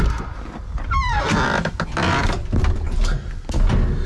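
Heavy truck's cab door and steps as someone climbs aboard. A short squeak falls in pitch about a second in, with knocks and thumps around it. The engine is not running.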